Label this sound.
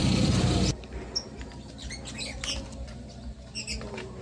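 birds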